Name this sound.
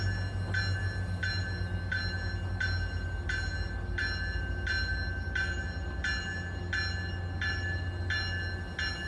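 train bell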